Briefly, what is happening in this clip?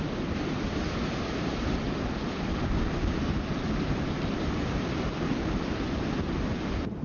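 Storm surf breaking and strong storm wind buffeting the microphone: a steady, loud noise of waves and wind.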